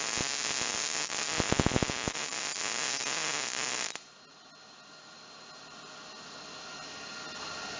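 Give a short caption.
Wire-feed (MIG) welding on a steel frame.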